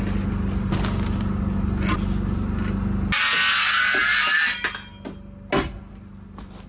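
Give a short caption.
Carpentry work on wooden pallet framing: several sharp knocks of wood.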